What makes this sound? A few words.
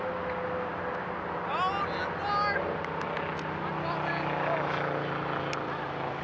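outdoor ambience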